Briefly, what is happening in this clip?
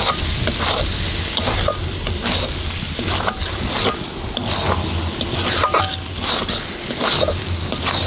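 A spatula stirring and scraping sliced button mushrooms frying in a thick spice masala in a metal kadai. A steady sizzle runs under frequent short scrapes and knocks against the pan.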